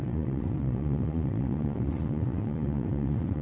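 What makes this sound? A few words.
car interior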